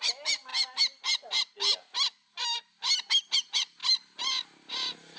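Papuan sintar (ruak-ruak) rail lure call: a fast run of short, loud, repeated harsh calls, about four to five a second, with a brief break about halfway through.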